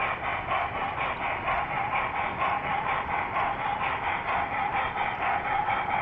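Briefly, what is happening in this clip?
Model train running along layout track: a steady rolling rattle and hum of wheels and drive, heard up close from a camera riding on the train.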